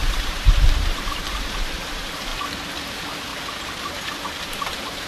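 Steady rain falling on leaves and flowers: an even soft hiss dotted with tiny taps of individual drops. There is a short low thud just under half a second in.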